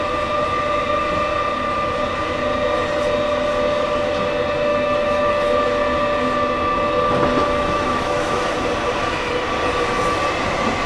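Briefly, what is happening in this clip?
Tokyo Metro 16000 series train, 2nd batch with Toshiba IGBT inverter and permanent-magnet synchronous motors, running at about 57 km/h, heard inside the car: steady rail and wheel noise with a steady high whine over it.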